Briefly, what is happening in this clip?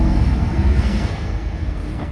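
Street traffic: cars and a city bus passing close with its engine running, over a steady low rumble.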